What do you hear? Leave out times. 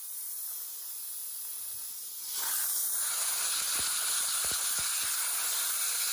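Compressed nitrogen hissing out of a brass blow nozzle into a removed gas-furnace burner tube, blowing out spider webs that were blocking the gas flow.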